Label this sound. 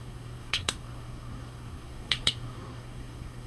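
flashlight switch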